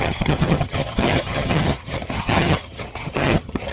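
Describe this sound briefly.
Biting and chewing through a block of frozen coloured ice.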